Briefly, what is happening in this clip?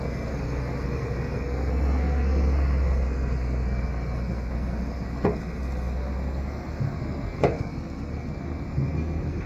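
Armoured 4x4 and 6x6 military vehicles driving past on a runway: steady engine and tyre noise with a deep hum, broken by a few sharp knocks.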